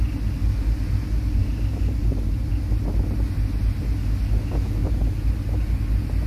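A car ferry under way: a steady low rumble from its engines and propellers, with wind buffeting the microphone.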